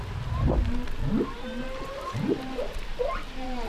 humpback whales, Boucan cannot, ile de la reunion
19 September 2010, 11:44